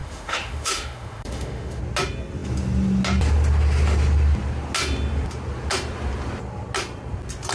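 Aluminium water-cooling blocks with peltier modules clinking against each other and the sheet-metal box as they are set down and stacked: about eight sharp metallic knocks. A low rumble swells about three seconds in and fades about a second and a half later.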